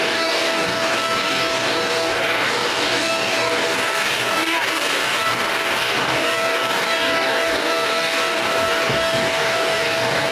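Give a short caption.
Vacuum cleaner running steadily with a constant motor whine.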